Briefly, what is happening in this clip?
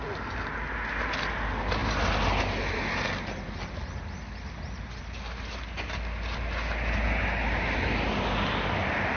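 Labored, heavy breathing in long slow swells from a rider pushing a mountain bike up a steep dirt trail, over a low wind rumble on the camera microphone.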